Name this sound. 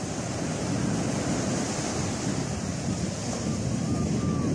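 ocean waves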